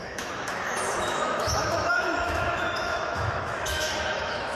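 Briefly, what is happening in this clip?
A basketball bouncing on an indoor court during a game, with players' and spectators' voices echoing in a large hall.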